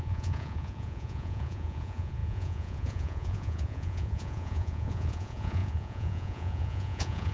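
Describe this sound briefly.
Low, steady rumble of a Boeing jetliner taxiing, heard from inside the flight deck. A faint steady whine runs underneath, with scattered light clicks and rattles.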